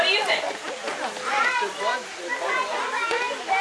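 Several children's voices talking over one another, calling out.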